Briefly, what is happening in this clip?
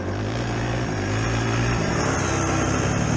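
Kawasaki KX125 two-stroke dirt bike engine running at low, fairly steady revs.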